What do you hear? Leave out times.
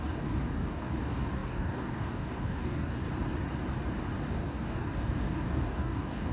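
Steady rush of water pouring from a dam spillway gate and running as fast current through the river below, an even roar that does not change.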